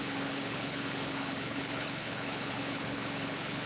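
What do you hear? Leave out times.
1985 Wood-Mizer LT-30 band sawmill running steadily, its air-cooled engine held at speed as the sawhead feeds along a squared log. A constant engine drone with one strong hum, unchanging throughout.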